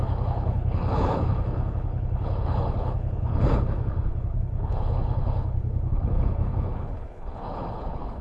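A person breathing close to a helmet-mounted microphone: about six audible breaths, roughly one every second or so. Under them is a steady low rumble that drops away about six and a half seconds in.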